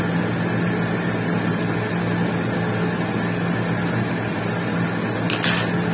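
Steady low hum in the background, with two sharp clicks close together near the end as the figurine's clear acrylic base is set down on the hard tabletop.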